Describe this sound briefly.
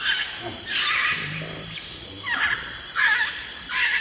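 Infant macaque squealing over and over.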